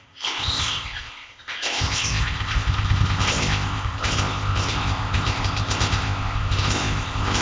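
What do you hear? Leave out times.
Small LCT 179cc 4.8 hp snowblower engine on a minibike being pull-started.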